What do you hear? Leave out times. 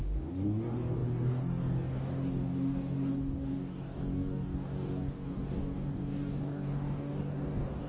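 Jet ski engine running under way, with wind buffeting the microphone and water rushing past the hull.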